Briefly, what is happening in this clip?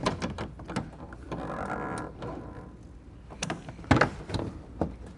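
Irregular clicks and knocks of a BMW F10 M5's plastic front bumper cover being handled and pushed onto its locating pins.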